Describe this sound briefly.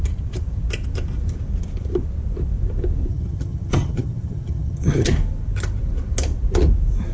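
Scattered metal clinks and clicks of hand tools against the parts of a Honda Civic manual transmission's shift rods and case during reassembly, irregular and quick, over a steady low hum.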